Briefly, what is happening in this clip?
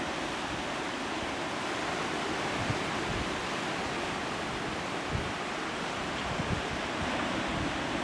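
Surf washing over a rocky shore.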